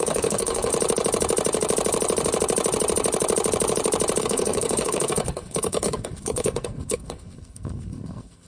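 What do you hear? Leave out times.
A Planet Eclipse Geo 4 paintball marker firing in ramping mode on compressed air: a few single shots.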